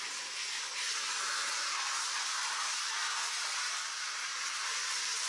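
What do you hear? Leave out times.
Hose-fed spray gun hissing steadily as it sprays at a stone wall.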